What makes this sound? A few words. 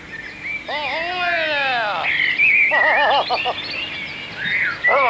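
bird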